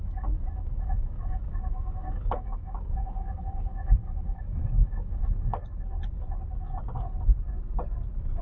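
A car driving, with a steady low rumble of engine and road and a few short knocks and bumps along the way.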